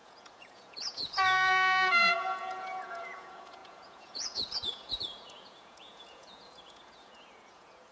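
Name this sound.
train horn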